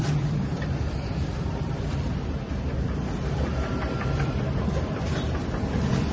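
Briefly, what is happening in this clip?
Steady low rumble of passing street traffic.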